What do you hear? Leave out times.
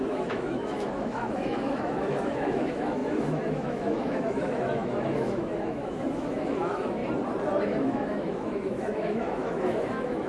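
Indistinct chatter of many shoppers' voices in a large supermarket, a steady background hubbub with no single voice standing out.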